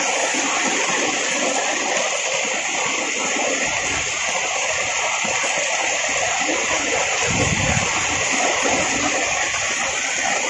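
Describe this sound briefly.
Heavy rain pouring steadily: a dense, even hiss of rain on the ground and roof.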